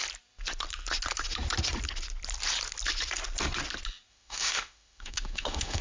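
Crispy fried chicken skin being torn off the pieces and chewed: rapid crackling, tearing and crunching, with a short break a little past halfway.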